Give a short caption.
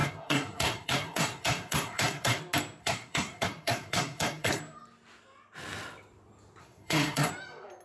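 Hammer chipping slag off a fresh 6013 stick-weld bead on steel angle.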